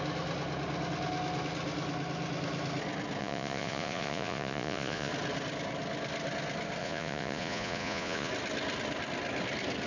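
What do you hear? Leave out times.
Union Pacific freight locomotive and train rumbling past with wheel and engine noise.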